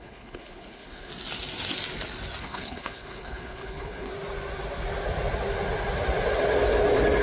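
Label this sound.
passenger train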